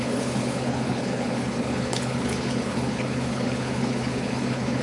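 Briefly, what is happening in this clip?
Close-up chewing and biting of a soft-bread sandwich.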